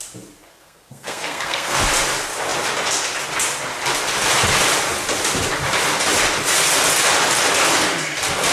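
Large black polyethylene film sheet rustling and crinkling as it is bunched up and folded by hand. The crinkling starts about half a second in and goes on loudly, swelling and easing as the sheet is handled.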